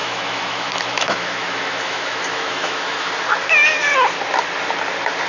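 A domestic cat meows once about three and a half seconds in, its pitch wavering and then falling. A sharp click comes a couple of seconds before it and another just after, over a steady hiss.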